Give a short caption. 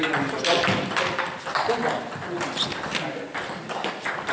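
Table tennis rallies: the ball clicking off the paddles and the table in quick back-and-forth strokes, with pauses between points. Indistinct voices run underneath.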